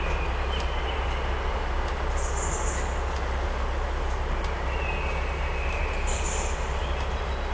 Quarentine Night birds - Olivais Centro Cívico, 1800-077 Lisboa, Portugal - Quarentine Night birds
During quarentine (March 2020), the night birds are more audible (active), because of the lack of human produced sound. Recorded from my window with a SD mixpre6 and a pair of Primo 172 Clippy's in AB stereo configuration (3 meters apart).